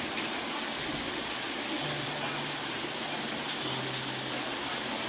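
Steady rushing of running water, an even hiss-like splash that doesn't change.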